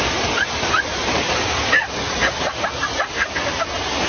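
Shallow stream rushing over rocks in a steady, loud wash, with a few short high chirps over it.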